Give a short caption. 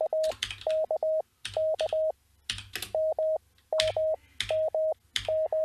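Morse code practice tone at 630 Hz keying the letters K and M one after another, at 20 wpm character speed with wide gaps between letters (Farnsworth timing), with computer keyboard keystrokes in between as each letter is typed in.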